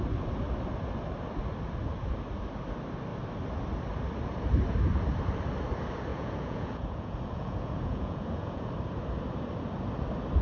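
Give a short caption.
Strong wind buffeting the microphone in gusts over the rush of heavy breaking surf.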